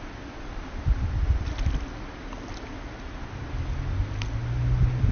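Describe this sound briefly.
Wind buffeting the camera microphone, a low rumble that swells and falls in gusts.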